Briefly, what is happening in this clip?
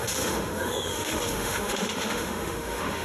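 Skateboard wheels rolling over a concrete floor in a steady rumble, with several sharp clacks of a board striking.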